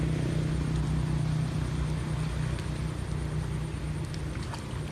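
A steady low motor hum, like an engine running, with a few faint clicks near the end.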